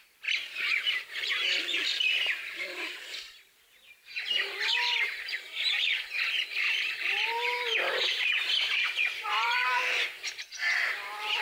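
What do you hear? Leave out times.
Many small birds chirping and twittering in a dense, faint chorus, broken by two short near-silent gaps.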